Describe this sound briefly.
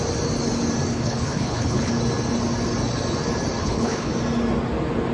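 Doctor Yellow 923-series Shinkansen inspection train rolling slowly along a station platform, with continuous running noise.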